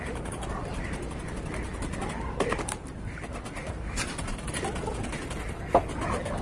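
A knife blade scraping the charred, singed hide off a beef trotter, in quick runs of short strokes with brief pauses between them.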